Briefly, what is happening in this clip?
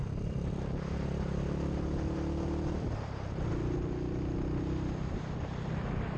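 Motorcycle engine running while riding, with wind rushing over the microphone.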